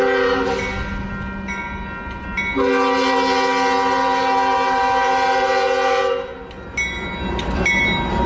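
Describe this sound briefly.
Garden-railway model locomotive's sound unit sounding a multi-tone horn: a short blast.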